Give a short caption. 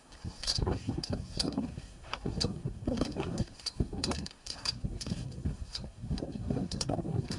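Drain inspection camera's push cable being worked in a clogged drain line: irregular clicks and knocks over a low rumble.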